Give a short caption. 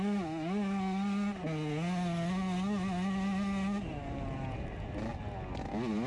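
2003 Yamaha YZ125's two-stroke single-cylinder engine being ridden hard, its pitch swooping up and down again and again as the throttle is opened and closed, with short stretches held at high revs.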